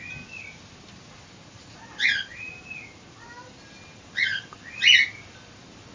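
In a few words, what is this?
animal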